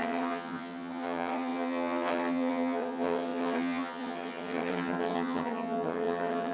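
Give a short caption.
Hillclimb race cars, among them a Renault Mégane and a Ford Escort Mk2, accelerating hard up the course one after another. The engines rev high, and the pitch climbs and falls back over and over as the drivers shift gears and lift briefly for the bends.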